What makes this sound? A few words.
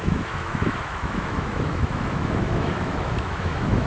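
wind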